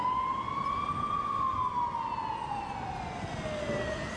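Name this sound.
fire engine siren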